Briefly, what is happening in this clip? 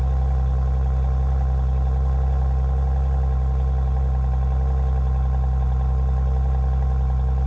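Audi S4 cold-started through an Armytrix cat-back valved exhaust.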